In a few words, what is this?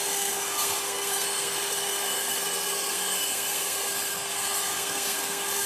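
CNC router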